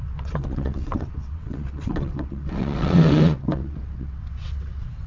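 Sta-Rite Dura-Glas pump housing being pushed and worked by hand onto the motor's seal plate: scattered light knocks and clicks of the parts meeting. About two and a half seconds in, a louder scraping rub lasts about a second. A steady low hum sits underneath.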